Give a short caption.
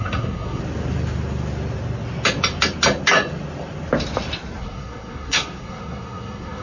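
Sharp metal-on-metal clinks and taps of a steel pin being fitted through a hydraulic cylinder's mounting eye and bracket.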